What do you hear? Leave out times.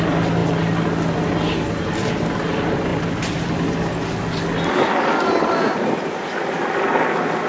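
Steady engine hum from an armoured police vehicle.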